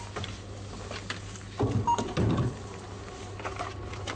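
Supermarket checkout scanner beeping twice as items are scanned, about two seconds apart. Goods knock and clatter on the counter around the second beep, over a steady low hum.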